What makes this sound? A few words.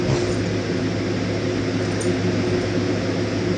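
dog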